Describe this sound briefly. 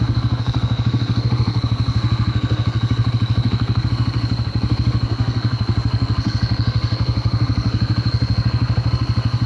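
Motorcycle engine running steadily while riding along, with a constant low drone.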